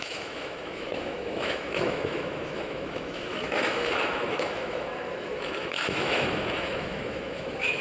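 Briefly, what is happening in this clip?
Ice hockey warm-up in an indoor arena: irregular sharp cracks of pucks being shot off sticks and hitting pads and boards, over skates scraping and carving the ice, with faint voices in the rink.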